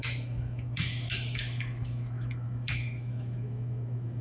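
Five short, sharp clicks spread over the first three seconds, the loudest about a second in, over a steady low hum.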